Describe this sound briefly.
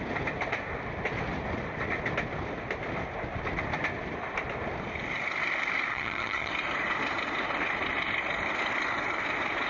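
Diesel locomotive working hard at the head of the train, heard from an open carriage window over the wheels running on the rails.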